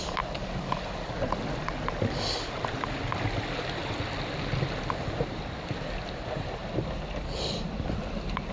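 Footsteps of a hiker crossing a wooden plank footbridge, then walking on a leaf-covered rocky trail: scattered light steps and crunches over a steady rushing hiss.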